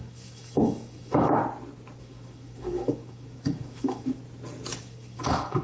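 Sharp metal clicks and taps from a small screwdriver and pin working the metal parts of a gas lighter's top mechanism. The loudest click is about one and a half seconds in, another comes near the end, and there are lighter ticks in between.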